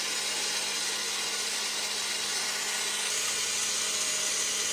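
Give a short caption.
Electric stand mixer switching on and running steadily, its wire balloon whisk beating whipping cream in a stainless steel bowl.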